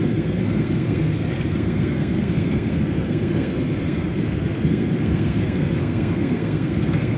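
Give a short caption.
Steady low rumble of a Boeing 777's jet engines and air noise, heard from inside the passenger cabin, with no rise or fall in level.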